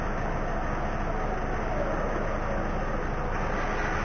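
Steady, even running noise of the Iveco Daily truck from beneath it, with no burst or hiss of air from the brake chamber.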